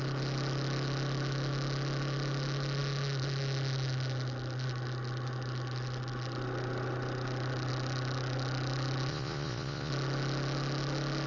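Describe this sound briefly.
Motorcycle engine running at road speed, heard from the bike itself.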